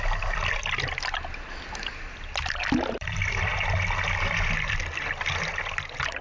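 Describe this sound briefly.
Ocean waves and water sloshing and splashing around a GoPro held at the surface in the surf, with the camera dipping into and out of the water. The noise surges and fades unevenly, broken by a few sharp knocks.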